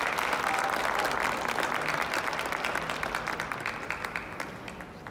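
Audience applause for a point scored in a kendo match: dense clapping that gradually dies away.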